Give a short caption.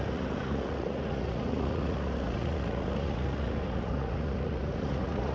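Mountain rescue helicopter running steadily close by, a loud, continuous rotor noise.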